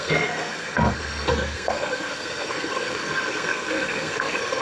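Tomato sauce with vegetables simmering in a pan, a steady hiss and bubbling. A spatula knocks and scrapes against the pan a few times in the first two seconds, loudest about a second in.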